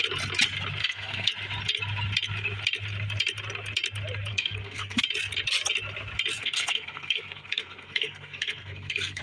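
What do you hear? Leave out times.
Small single-cylinder stationary engine running with a quick, even clatter of clicks.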